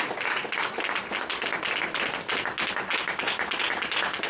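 Congregation applauding, a dense run of many hand claps.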